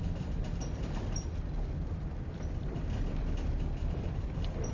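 Car driving on an unsealed gravel road, heard from inside the cabin: steady loud tyre and engine rumble with a few light ticks.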